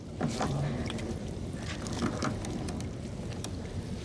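Small river fishing boat running with a steady low drone, a short voice about half a second in, and a few sharp knocks.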